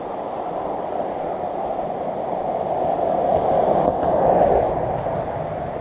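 A pickup truck passing close by on the bridge, its tyre and engine noise swelling to a peak about three and a half to four and a half seconds in and then fading. Underneath is the steady rush of the flooded river.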